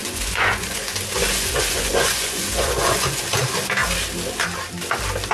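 Cooked rice frying in oil in a hot pan, with a steady sizzle, and a utensil scraping and clacking against the pan many times as the rice is stirred.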